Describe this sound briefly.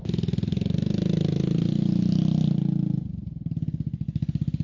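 1980 Honda XL250S single-cylinder four-stroke engine running with an open exhaust pipe and no muffler, revving up and down.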